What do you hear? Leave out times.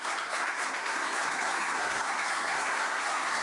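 Audience applauding.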